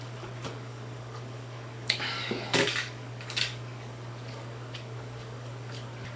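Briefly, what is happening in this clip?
Close-miked eating and drinking sounds: a few short crunches and clicks while a mouthful of fried seafood is chewed after a drink from a cup, over a steady low electrical hum.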